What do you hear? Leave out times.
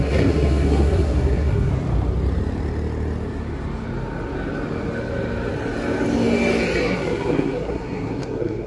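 Road traffic.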